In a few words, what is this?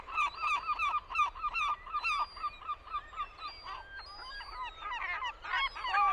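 gull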